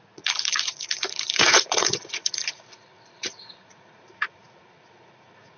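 Trading-card pack wrapper crinkling as it is torn open for about two seconds, with one sharp crack partway through. A few faint clicks of cards being handled follow.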